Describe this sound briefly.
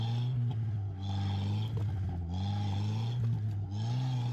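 A LuAZ off-roader's engine revving hard while the vehicle is stuck in mud, its rear wheel spinning and churning the mud.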